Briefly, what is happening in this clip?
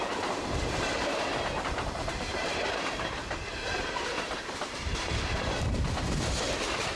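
Freight cars of a Buffalo & Pittsburgh Railroad train rolling past at speed: steel wheels clattering over the rail joints and crossing, with a heavy rumble that swells and fades as each car goes by.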